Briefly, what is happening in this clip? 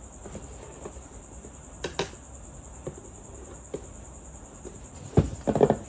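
Hard plastic toy kitchen parts clicking, knocking and rattling as they are handled and snapped onto a plastic toy kitchen cart, in scattered bursts of light taps.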